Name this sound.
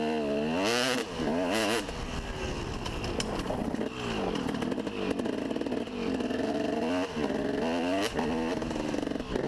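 motorcycle engine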